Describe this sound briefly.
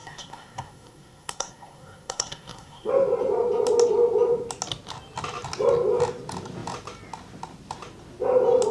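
Computer mouse clicks while drafting in pattern-making software.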